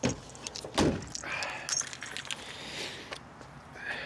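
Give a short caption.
A bunch of keys jangling amid handling noise.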